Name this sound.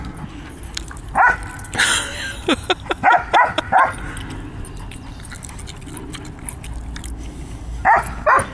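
dog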